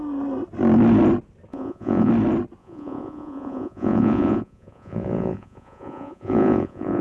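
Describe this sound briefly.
Rhinoceros calls repeated over and over.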